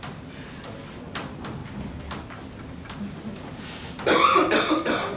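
A person coughing once, loudly, about four seconds in, over faint scattered clicks in the room.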